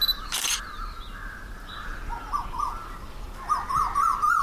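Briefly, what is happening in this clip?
Typewriter-style key clicks as the title types out.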